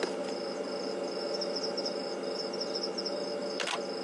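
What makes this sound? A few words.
cricket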